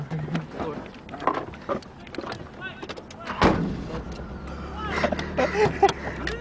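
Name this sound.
car engine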